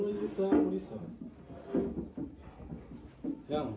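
Speech: a person talking in short phrases, with pauses between them.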